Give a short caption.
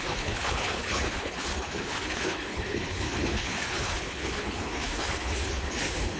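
Norfolk Southern freight train's boxcars and covered hoppers rolling steadily past.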